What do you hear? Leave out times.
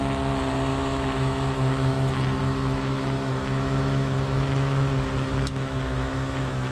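Handheld two-stroke string trimmer engine running steadily at high revs.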